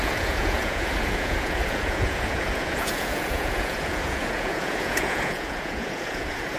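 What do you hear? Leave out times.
Steady rush of a river flowing over rocks and shallow riffles.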